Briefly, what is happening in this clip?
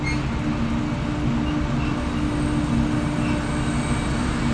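John Deere tractor's diesel engine running steadily while potatoes tumble out of the raised Krampe tipper body onto the heap.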